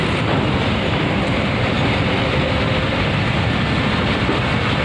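Diesel engine of a coach bus running as it climbs the ferry's steel loading ramp, a steady heavy rumble.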